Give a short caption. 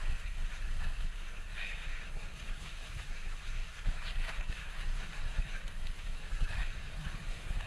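Steady low rumble of wind on the microphone and tyre noise from a bicycle rolling along a path, with occasional short clicks and rattles.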